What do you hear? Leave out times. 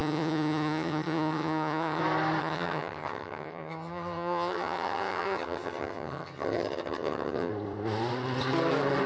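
Hyundai i20 Coupe WRC rally car's turbocharged 1.6-litre four-cylinder engine accelerating hard at full throttle. The revs climb and drop sharply at each upshift, across several passes cut together.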